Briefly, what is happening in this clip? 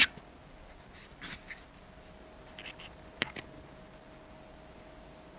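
Handling a hot glue gun while gluing a pad to a hat brim: a few short sharp plastic clicks and taps.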